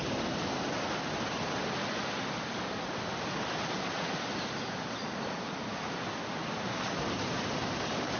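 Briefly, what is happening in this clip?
Ocean waves washing onto a beach.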